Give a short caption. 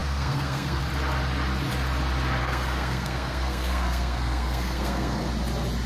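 Floodwater rushing across a street, with a steady low engine hum underneath.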